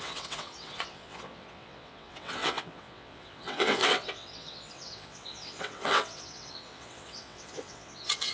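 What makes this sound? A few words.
lunch box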